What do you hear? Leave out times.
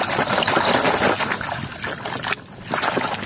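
Muddy water sloshing and splashing in a plastic tub as a toy bicycle is swished around in it by hand, irregular and uneven.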